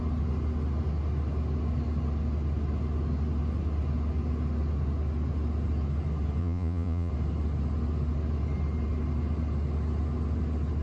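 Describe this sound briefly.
Steady, loud, low drone of cabin noise inside a Bombardier CRJ-900 jet in flight: its rear-mounted turbofan engines and the airflow over the fuselage, unchanging throughout.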